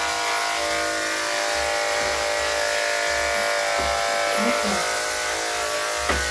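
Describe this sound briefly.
Electric dog grooming clippers running with a steady hum as they are worked through the dog's coat.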